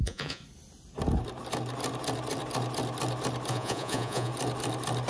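Electric sewing machine: a few clicks and a thump, then it runs steadily for about four seconds with an even patter of needle strokes and stops near the end. It is sewing a row of long gathering stitches without backstitching.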